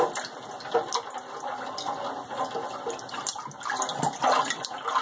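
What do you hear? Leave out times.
A baby splashing with his hands in a shallow kitchen sink full of bathwater.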